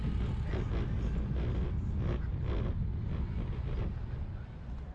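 Wind buffeting the microphone of a camera on a moving bicycle, a heavy fluctuating rumble, with tyre noise on a concrete path and a few short knocks from bumps and joints in the surface.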